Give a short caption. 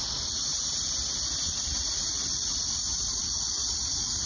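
Steady, high-pitched chorus of cicadas in the trees, running without a break, over a low rumble with a few short bumps.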